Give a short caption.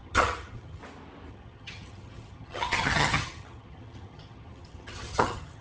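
Cardboard packing rustling and scraping as flat-pack cabinet panels are worked out of their long box, in several separate bursts.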